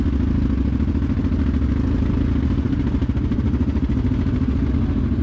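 Yamaha Grizzly 700 ATV's single-cylinder engine idling steadily.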